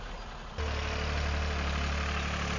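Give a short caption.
Tractor's diesel engine running under load as its front loader blade pushes loose soil.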